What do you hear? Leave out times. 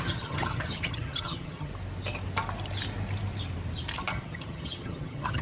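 Water splashing and dripping in a stainless steel bowl as leafy herbs and vegetables are washed by hand.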